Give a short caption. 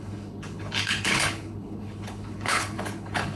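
Kitchen handling noises: a plastic bag crinkling and scattered knocks and clicks as a raw salmon fillet is moved about on the counter.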